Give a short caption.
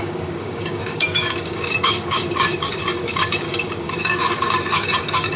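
Metal wire whisk beating thin yogurt in a glass bowl.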